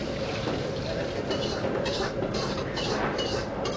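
Onion, capsicum and green chillies sautéing in oil in a kadai: a steady frying hiss. From about one and a half seconds in, a metal ladle scrapes and clinks against the pan several times as it stirs.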